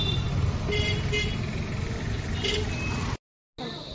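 Road traffic passing close, an auto-rickshaw among it, with engines running and several short horn toots. The sound cuts off abruptly shortly before the end.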